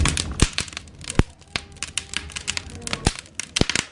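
Wood fire in a fireplace crackling: a steady run of small snaps with four loud, sharp pops from the burning logs.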